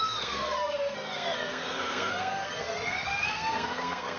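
A fire engine's wailing siren. Its pitch sinks over about two seconds, then climbs slowly back up, over the low rumble of the truck's engine.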